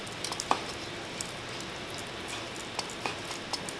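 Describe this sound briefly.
Knife slicing through cooked chicken tenders on a wooden cutting board, with soft cutting sounds and a few light, scattered taps and clicks of the knife and tongs, over faint steady background noise.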